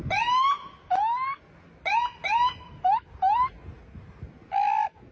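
A man imitating a police siren with his voice: a run of short rising whoops with gaps between them, and one flat held tone near the end.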